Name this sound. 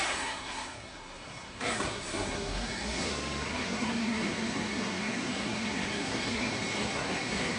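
garbage truck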